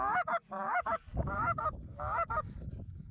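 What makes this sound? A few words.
goose call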